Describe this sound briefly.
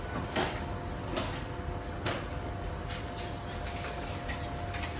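Kitchen stove with a pot boiling and chicken skin frying. Under a steady hum, about seven sharp pops and knocks come at scattered moments.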